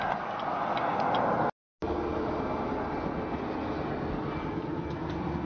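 Steady road and engine noise heard inside the cab of a moving pickup truck. The sound cuts out completely for a moment about one and a half seconds in, then returns.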